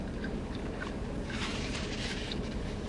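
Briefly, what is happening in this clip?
Steady low hum of a parked car's running engine, with small chewing clicks.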